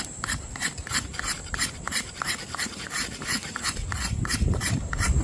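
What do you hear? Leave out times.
Repeated scraping and rubbing strokes.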